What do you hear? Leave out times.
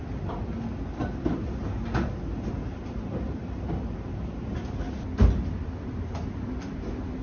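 Steady low mechanical rumble of a working kitchen, with scattered knocks and clatters as marinated chicken is handled and stacked onto a vertical shawarma skewer.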